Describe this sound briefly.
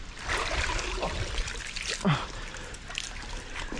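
Water trickling and splashing off a mud-caked magnet-fishing catch and its rope as it is hauled up out of a canal.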